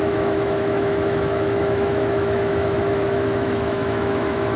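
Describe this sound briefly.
A boat's three outboard motors running steadily at speed, over the rushing water of the wake.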